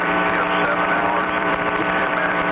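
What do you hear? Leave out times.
Steady hum made of several fixed tones over a hiss, the background of an open downlink audio channel from the shuttle's mid-deck.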